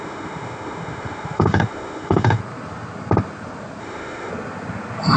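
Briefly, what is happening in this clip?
Six or so sharp clicks of a computer mouse scattered through near silence, some in quick pairs like double-clicks.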